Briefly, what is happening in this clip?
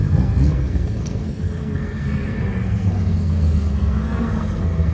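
A big group of snowmobiles passing one after another on the trail.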